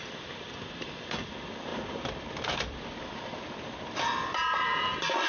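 Stainless steel stockpot and lid clanking: a few light metal clicks, then two clangs near the end that ring on for a moment, typical of the lid being set onto the pot. A steady hiss runs underneath.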